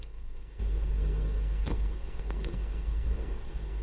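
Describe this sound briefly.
Scattered light clicks, taps and small metallic clinks of watchmaker's tools and watch parts being handled on a workbench, irregular and close.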